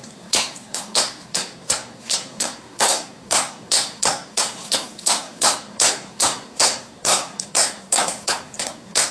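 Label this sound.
tap shoes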